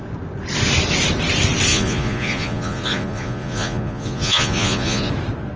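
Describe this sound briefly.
Spinning reel (Daiwa Luvias LT) being cranked in short spells, a soft rasping whir as line is wound in.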